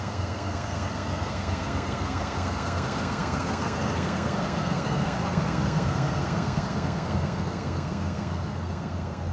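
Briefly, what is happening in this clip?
DR1A diesel multiple unit pulling away from a station: its diesel engine runs loud with a steady pulsing rumble as the head car passes.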